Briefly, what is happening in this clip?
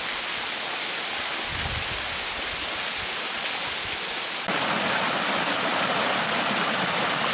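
Water falling down a rock face, a steady splashing hiss.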